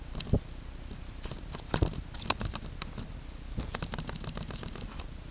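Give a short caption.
A baby ferret scrabbling about right at the camera: small clicks and scrapes with a few sharper knocks.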